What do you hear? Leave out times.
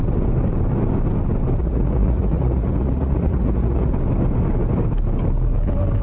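Loud, steady wind and road noise inside a car travelling at about 235 km/h, with its engine droning underneath.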